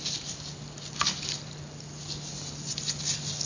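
Hand stirring water in a clear plastic bowl with dissolving bath bombs: faint scattered splashes and light clicks, over a faint steady low hum.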